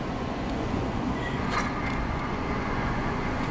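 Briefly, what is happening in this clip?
WMATA 7000-series metro train pulling away from the platform: its traction motors whine in several tones that rise steadily as it gathers speed, over wheel-on-rail rumble.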